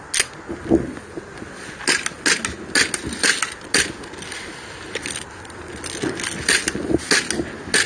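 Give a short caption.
Airsoft guns firing sharp single shots at irregular intervals.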